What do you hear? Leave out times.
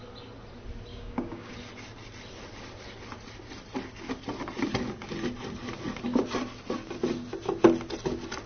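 Hand-scrubbing the inside of an air fryer's cooking chamber and around its metal heating coil with a soapy sponge: rubbing and scratching.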